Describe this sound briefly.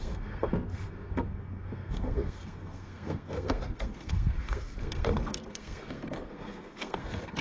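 Irregular knocks, clanks and rattles of climbing an aluminium ladder onto a metal roof and handling fibre drop cable and its hardware at a steel service mast, with the worker's breathing close to the microphone.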